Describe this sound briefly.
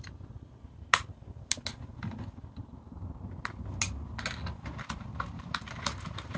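Wooden popsicle stick stirring thickening glue slime in a thin plastic tub.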